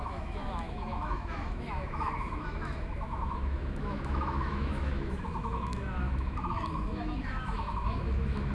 BiHu Park, Taipei City - in the Park
Elderly voice chat, Birdsong, Frogs sound, Aircraft flying through
Neihu District, Taipei City, Taiwan, 4 May 2014, 11:30